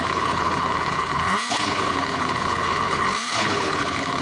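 Snowmobile engine running at high revs, its note dipping briefly about every two seconds.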